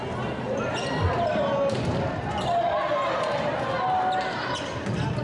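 Volleyball rally in a gymnasium: several players' and spectators' voices calling out over one another, echoing in the large hall, with a few sharp hits of the ball.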